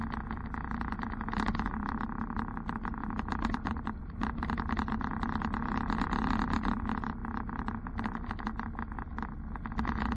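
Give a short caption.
A motorcycle's engine running at a steady cruising speed, with wind buffeting the microphone.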